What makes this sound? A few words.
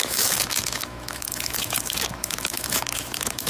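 foil wrapper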